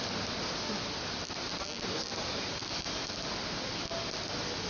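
Busy train-station platform ambience: a steady rushing noise with faint voices and scattered sharp clicks.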